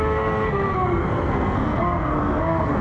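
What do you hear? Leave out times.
Dwarf race car's engine at racing speed heard from on board.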